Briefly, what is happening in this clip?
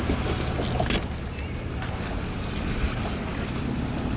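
Outboard motor running steadily at trolling speed, a low hum under wind and water noise, with a few knocks on the boat.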